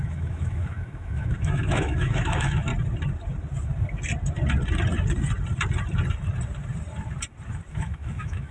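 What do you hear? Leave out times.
Steady low rumble of a car driving, heard from inside the cabin.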